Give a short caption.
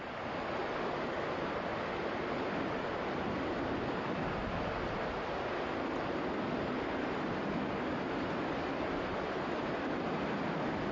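Fast-flowing river rushing over rocks through rapids.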